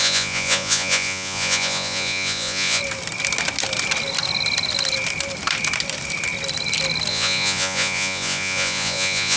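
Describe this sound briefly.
Campfire crackling and snapping with irregular pops, layered over a night-forest chorus of insect-like chirping.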